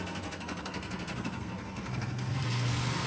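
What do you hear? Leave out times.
Drill press running, its bit routing out the bowl of a wooden spoon blank held in a jig: a loud, steady machine and cutting noise that eases off briefly a few times as the cut lightens.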